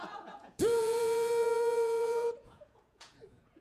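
A man's voice imitating a Polaroid camera taking a photo: one steady, high, buzzing hum held for about a second and a half, swooping up at its start.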